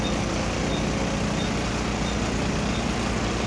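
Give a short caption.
Volvo B7RLE bus's rear-mounted six-cylinder diesel running steadily, heard from inside the passenger saloon as a low drone with a faint regular ticking.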